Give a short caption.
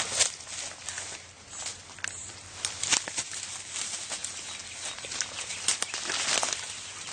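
Footsteps pushing through dense brush: leaves rustling and twigs snapping in irregular crackles as people walk through undergrowth.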